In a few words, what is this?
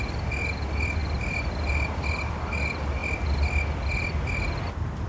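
cricket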